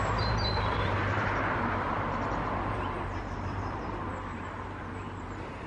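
Outdoor rushing noise with a low hum underneath, fading slowly, and a few faint high bird chirps.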